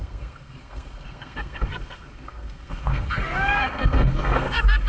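River water rushing and slapping against a kayak's bow, heard through a bow-mounted action camera as a low, uneven rumble that grows louder in the second half. A rising pitched call comes about three seconds in, followed near the end by a quick run of short chirps.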